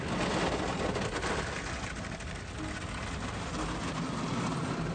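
Automatic car wash spraying water and scrubbing brushes against the car, heard from inside the car: a loud, steady rush of water on the glass and body.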